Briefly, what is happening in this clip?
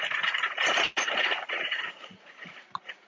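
Shopping cart rattling as it is pushed across a tiled store floor, stopping and starting several times.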